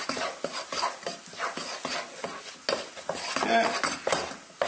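A spoon stirring thick mashed potato in a saucepan to melt in butter, in quick repeated strokes, the spoon knocking against the pan with one sharp knock about two and a half seconds in.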